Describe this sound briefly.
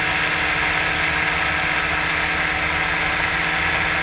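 Powered paraglider trike's engine running steadily in flight, with a broad rush of air.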